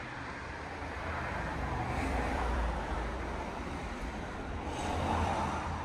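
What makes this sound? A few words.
traffic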